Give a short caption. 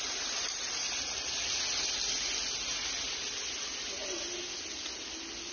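Skewered paddy snails and ground spice paste sizzling steadily in hot oil in a wok.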